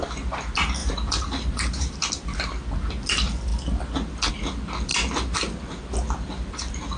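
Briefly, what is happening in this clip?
Close-up crunching bites and chewing of crisp raw cucumber and Korean melon slices.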